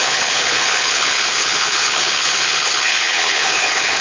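Electric power drill boring holes into a wall, running steadily at full speed without a pause.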